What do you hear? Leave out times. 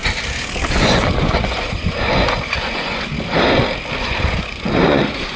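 Giant Reign mountain bike descending a dirt singletrack: tyres rolling over the dirt, with the bike rattling and clicking over bumps and wind buffeting the handlebar camera's microphone.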